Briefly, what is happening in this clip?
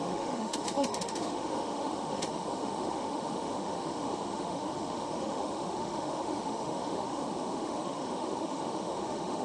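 A steady rushing noise throughout, with a few faint clicks scattered through it.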